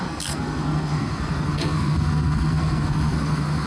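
A steady, low mechanical hum with one held tone, with two brief hissy ticks about half a second and nearly two seconds in.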